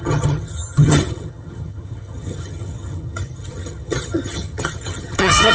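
A few soft knocks and thumps over a quiet room background, then loud excited voices and laughter starting near the end.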